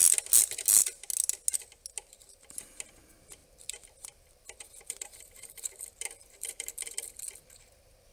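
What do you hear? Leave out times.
Socket ratchet clicking in quick repeated strokes as a freshly loosened glow plug is backed out of a VW ALH TDI diesel's cylinder head.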